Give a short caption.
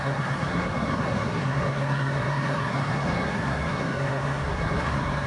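Bernardini Tamoyo tank's diesel engine running loud and steady, its speed stepping up and down several times as it is revved.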